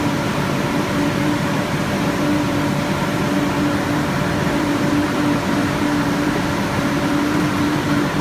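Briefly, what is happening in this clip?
Conveyorised photo-etching machine running steadily: an even hum with one clear steady tone over a constant rushing noise.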